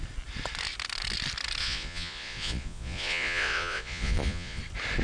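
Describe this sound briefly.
Rustling and scraping of winter jacket sleeves and gloves as fishing line is hauled hand over hand up through an ice hole, with scattered clicks over a low rumble on the microphone.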